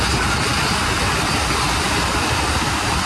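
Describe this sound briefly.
Steady road and wind noise from a moving bus.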